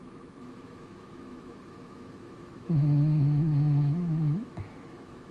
My dog is adorable whether she's sleeping or awake.